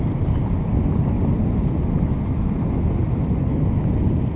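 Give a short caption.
Wind buffeting the microphone.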